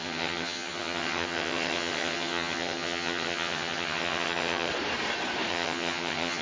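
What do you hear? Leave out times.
Freight train cars rolling past: a steady, loud rumble of steel wheels on the rails, with a few sharp clacks.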